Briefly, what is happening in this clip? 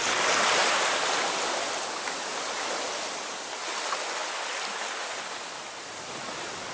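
Ocean waves washing onto a beach.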